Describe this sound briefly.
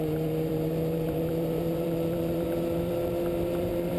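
2009 Kawasaki ZX-6R's inline-four engine running at steady, fairly high revs while riding.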